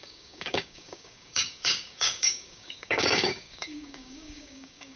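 A 1-inch spring-type foot valve being struck with a tool to break open the lock inside it: four sharp clinks in quick succession, then a short rattle.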